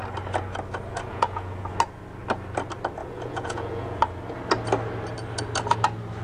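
Irregular light metallic clicks and ticks, a few a second, as a brake line flare nut is spun by hand onto its threaded port on a BMW E46 DSC (ABS) unit. A steady low hum runs underneath.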